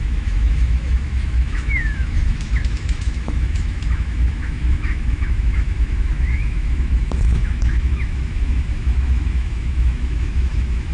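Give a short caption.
Birds chirping now and then in short calls over a steady low rumble.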